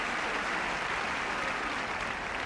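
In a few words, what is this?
crowd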